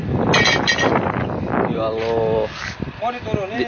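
Mostly people talking, with a few brief sharp clinks about half a second to a second in.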